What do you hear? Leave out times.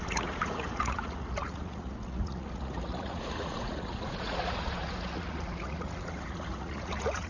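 Small sea waves washing up onto a sandy shore.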